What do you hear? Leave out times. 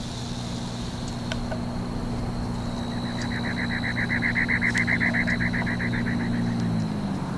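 Outdoor background: a distant engine hums steadily.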